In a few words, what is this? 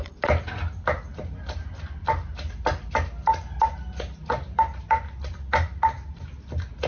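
mortar and pestle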